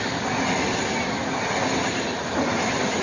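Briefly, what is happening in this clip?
Express Intercity Premium electric train passing through the station at high speed.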